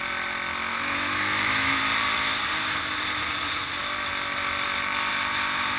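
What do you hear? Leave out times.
Polaris Outlaw 500 quad's single-cylinder four-stroke engine running under way.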